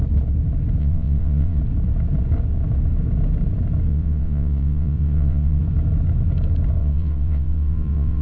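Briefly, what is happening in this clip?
Steady low road rumble of a vehicle driving through traffic, heard from the moving vehicle.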